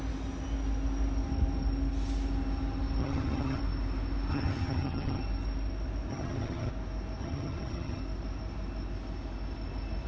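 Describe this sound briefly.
Coal train rolling past, a low rumble of cars and wheels with a faint high wheel squeal sliding slowly down in pitch.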